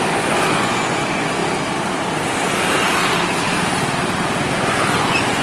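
Road traffic noise: a Mercedes-Benz intercity bus driving away with motorcycles riding alongside, a steady rushing din without distinct engine notes or horn blasts.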